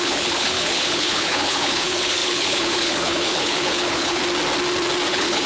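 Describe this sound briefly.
Several motorcycles riding round a wooden wall-of-death drum, their engines running loud and unbroken at a steady pitch.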